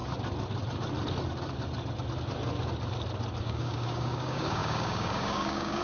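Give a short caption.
Onboard sound of a winged dirt-track race car's engine running steadily at low speed.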